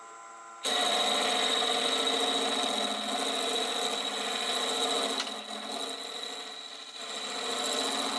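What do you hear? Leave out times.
Nova wood lathe running with a steady motor whine.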